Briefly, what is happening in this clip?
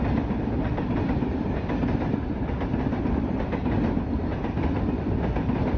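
Long rake of Indian Railways BCNA covered goods wagons rolling past on the near track, a steady loud rumble of steel wheels with a rapid clickety-clack over the rail joints.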